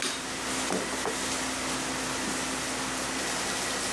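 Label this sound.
kitchen utensils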